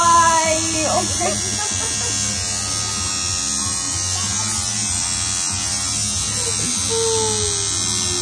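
Tattoo machine buzzing steadily as the artist works on the forearm. A voice makes short wordless sounds about half a second in and a drawn-out falling sound near the end.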